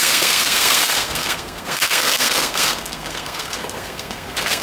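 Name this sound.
plastic wrap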